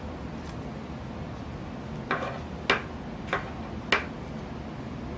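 Four light, sharp clicks about half a second apart, from hand-handling a small tape-wrapped plastic pipe ring and an X-Acto craft knife.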